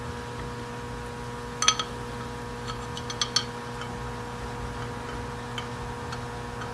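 A few light clicks and ticks from a hand working a wired part inside a glass jar, about one and a half seconds in and again around two and a half to three and a half seconds in, over a faint steady electrical hum.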